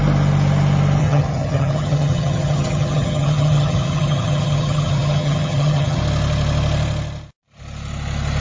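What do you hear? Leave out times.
John Deere 5104 tractor's three-cylinder diesel engine running steadily under load as it drives a rotary tiller through wet mud.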